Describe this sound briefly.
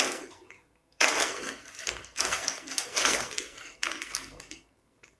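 Clear plastic zip bag of small action-camera mounts handled and crinkling in irregular bursts.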